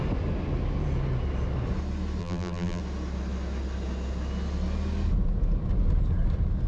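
Jeep Wrangler driving on a dirt road: a steady low engine drone over road and wind noise. About three-quarters of the way through it turns to a louder, deeper rumble as heard inside the cabin.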